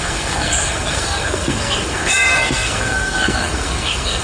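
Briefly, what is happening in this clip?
Background birdsong: small birds chirping over and over in short, quick downward notes.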